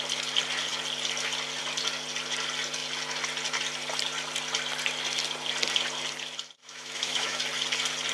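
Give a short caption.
A steady hiss, like running water, over a low steady hum.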